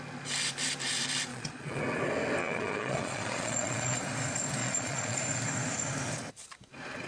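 A short hiss of cutting-lubricant spray from an aerosol can, then a drill press running as a 3D-printed stainless steel twist drill bores into aluminium plate, with a steady high whine over the cutting noise. The sound breaks off abruptly about a second before the end.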